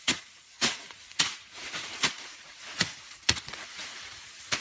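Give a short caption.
A large curved bush knife hacking through brush and saplings.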